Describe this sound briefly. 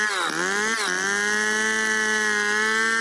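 Stihl 070 two-stroke chainsaw at full throttle, rip-cutting lengthwise through a squared log to free-hand mill lumber.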